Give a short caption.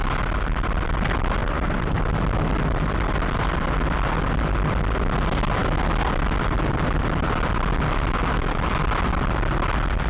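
Car interior driving noise picked up by a dashcam: engine and road noise as one loud, steady hiss that overloads the recording.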